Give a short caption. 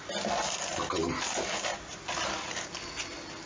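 Knife sawing through the crisp pan-fried yufka layers of a gözleme, giving an irregular crackling crunch, with the knife and fork scraping against a wooden board. The crackle is the sign of well-browned pastry whose layers fried apart and stayed crisp.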